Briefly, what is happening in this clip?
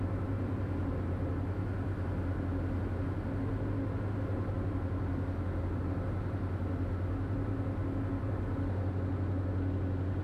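Steady drone of a Diamond DA42's twin engines and propellers inside the cockpit in cruise-descent, with a strong low hum under it.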